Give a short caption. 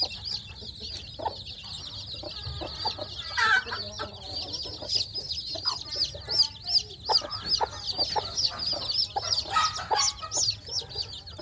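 A brood of week-old chicks peeping continuously, many short high-pitched peeps overlapping in a dense chorus.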